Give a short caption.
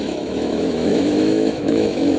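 Single-cylinder dirt bike engine under the rider's throttle, revving up in short rising pulls again and again and dropping back between them as the bike climbs and picks its way over rocks and roots.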